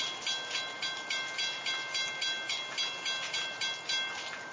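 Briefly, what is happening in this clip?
Steady rain.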